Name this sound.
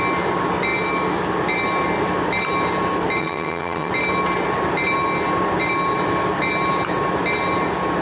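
diesel locomotive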